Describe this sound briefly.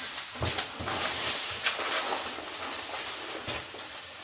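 A Labradoodle and a Golden Retriever, excited before a walk, moving about restlessly, with a few sharp clinks from their collar tags.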